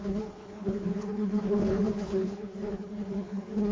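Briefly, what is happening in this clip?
Honeybees buzzing: a steady hum pitched near 200 Hz with overtones, swelling louder now and then as bees pass close.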